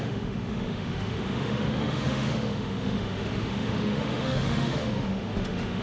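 Truck engine running under load, pulling the heavy truck camper on a tow strap across wet ground: a steady low drone with a thin whine that wavers slowly up and down.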